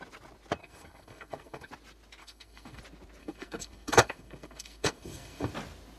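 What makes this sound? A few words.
drill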